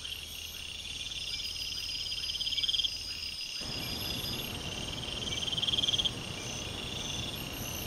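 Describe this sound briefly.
Night insects, crickets, chirping in regular repeated pulses over a steady hiss.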